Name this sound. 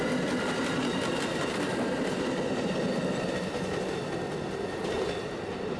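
passenger train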